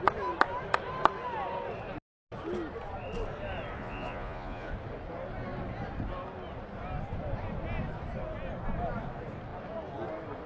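About six sharp hand claps, roughly three a second, then a brief dropout. After it comes the steady chatter of a crowd, many voices overlapping.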